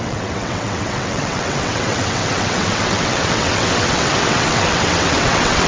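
Steady outdoor swamp ambience: an even hiss with no distinct calls or knocks, slowly swelling louder and brighter from about two seconds in.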